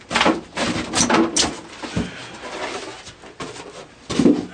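Styrofoam packing and plastic wrap being handled and pulled from a cardboard box. A run of irregular rustles and scrapes comes in the first two seconds, and one louder, short handling sound about four and a half seconds in.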